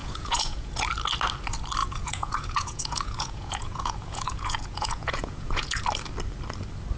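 Gum chewing close to a microphone: irregular soft wet clicks and smacks of the mouth.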